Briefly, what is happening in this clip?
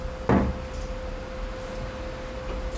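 Scattered sharp clicks and light knocks of a helping-hands stand's metal arms and alligator clips being adjusted around a phone circuit board.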